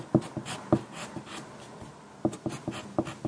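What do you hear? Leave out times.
Wooden pencil writing on a sheet of paper.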